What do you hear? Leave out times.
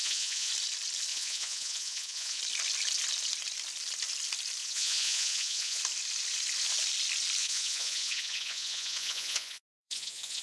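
Pieces of half-boiled meat sizzling steadily as they fry in hot oil in a baking tray.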